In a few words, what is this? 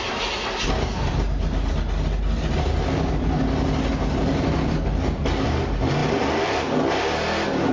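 car engine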